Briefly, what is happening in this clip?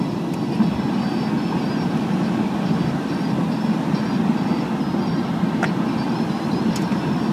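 Steady road and engine noise of a moving car heard from inside the cabin, with a few faint clicks.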